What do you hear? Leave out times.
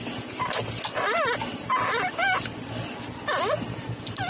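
Three-day-old puppies whimpering and squeaking while nursing: a string of short, wavering high cries that rise and fall in pitch.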